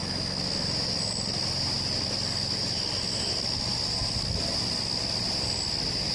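Steady, high-pitched chorus of meadow insects trilling without a break, over a low rumble, with a single sharp click near the end.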